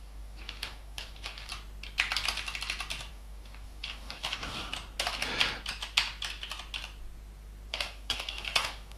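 Computer keyboard typing: clattering keystrokes in short bursts with pauses between them, as code is edited.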